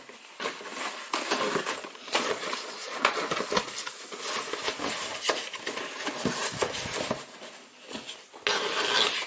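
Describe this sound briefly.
A Mahle LAK 230 cabin air filter being handled and slid into its cardboard box: irregular rustling and scraping of cardboard with light knocks.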